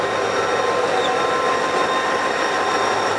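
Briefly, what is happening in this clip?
GT22 diesel-electric locomotive running as it pulls a passenger train out.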